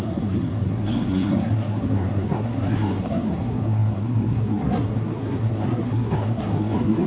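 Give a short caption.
JR West 103 series electric train running along the track: a steady low rumble of wheels on rails, with faint scattered clicks.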